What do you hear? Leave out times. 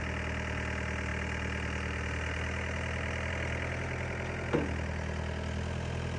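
Dieci MiniAgri 25.6 telehandler's diesel engine running steadily while its boom is lowered.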